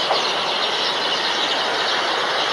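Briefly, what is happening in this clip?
Steady distant city background noise, an even hiss with no single source standing out.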